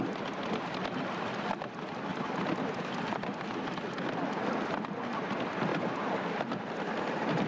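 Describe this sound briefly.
Running noise of a 7.25-inch gauge miniature railway train heard from one of its passenger cars.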